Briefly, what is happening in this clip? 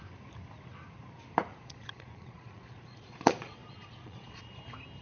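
A cricket bat striking a leather cricket ball.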